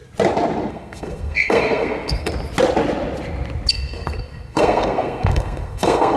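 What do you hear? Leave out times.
Soft tennis rally in an echoing sports hall.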